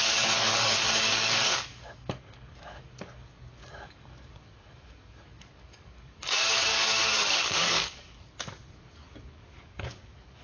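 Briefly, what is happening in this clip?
Snap-on cordless power tool spinning out water pump pulley bolts.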